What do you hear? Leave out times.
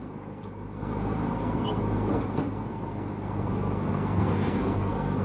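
Diesel engines of JCB 3DX backhoe loaders running steadily at close range, with a low throbbing beat.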